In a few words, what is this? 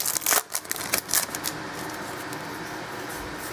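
foil wrapper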